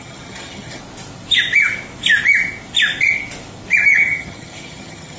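Caged green leafbird (cucak ijo) giving four loud, harsh calls about three-quarters of a second apart, starting about one and a half seconds in. Each call drops sharply in pitch.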